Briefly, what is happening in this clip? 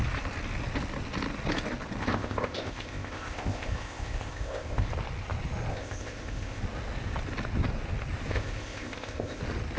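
Wind buffeting an action camera's microphone on a mountain-bike descent, over the hiss of knobby tyres on dry, rocky dirt, with frequent sharp clicks and rattles from the bike and loose stones.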